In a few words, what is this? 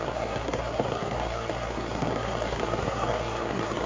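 chainsaw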